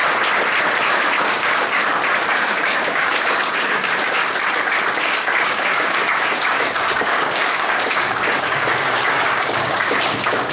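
Audience applauding steadily at the end of a lecture, many hands clapping together, thinning out near the end.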